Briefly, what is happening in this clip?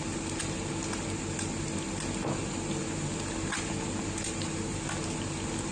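Eggs frying in hot oil in a nonstick pan, sizzling steadily with scattered sharp pops and taps, over a steady hum.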